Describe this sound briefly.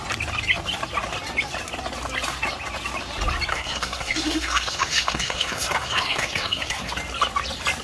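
Chickens clucking at intervals while they feed.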